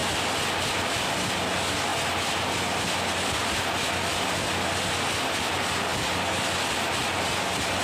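Automatic wire nail making machine running at speed: a loud, steady mechanical din over a low hum.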